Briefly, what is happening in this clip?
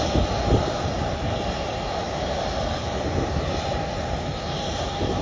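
Jet airliner engines running steadily across the airfield: a steady whine over a rushing noise.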